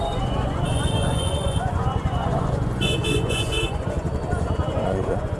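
Royal Enfield Classic 350's single-cylinder engine running at low speed with a steady thump, under the chatter of a crowd. High-pitched horn toots sound about half a second in and again, in quick repeated beeps, about two and a half seconds in.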